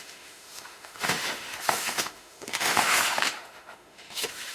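Paper rustling and crinkling as printed cards and brown crinkle-paper packing filler are handled, in several short bursts with the longest and loudest about three seconds in.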